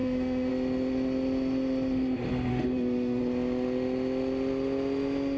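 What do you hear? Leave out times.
Triumph Tiger 800's three-cylinder engine running through a Leo Vince aftermarket exhaust under steady cruising throttle.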